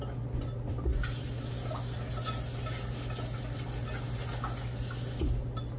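Kitchen faucet running steadily into a steel bowl in the sink as okra is rinsed, with a couple of faint knocks of the bowl.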